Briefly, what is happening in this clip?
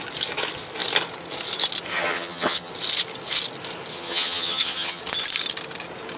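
Broken glass shards clinking and tinkling as a CO2 laser tube, cracked when its cooling water froze, is handled.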